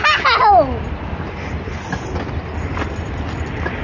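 A short burst of laughter in the first second, ending in a falling glide, then only a low, steady background noise.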